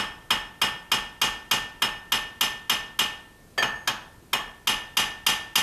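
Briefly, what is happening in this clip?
Hammer striking metal on the underside of a Suzuki Wagon R.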